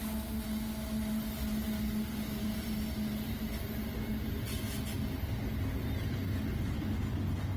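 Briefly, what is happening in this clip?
Freight train passing close: a diesel locomotive's engine drone.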